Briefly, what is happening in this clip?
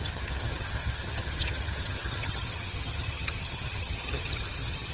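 Steady rush of shallow river water flowing around a kayak, with a low uneven rumble beneath and a few faint clicks.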